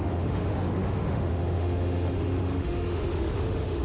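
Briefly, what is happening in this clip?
Aprilia Tuono V4 Factory's 65-degree V4 engine at racing speed.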